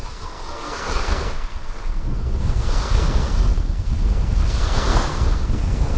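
Wind buffeting the microphone in a steady low rumble, with small waves breaking and washing up the sand, swelling and fading every couple of seconds.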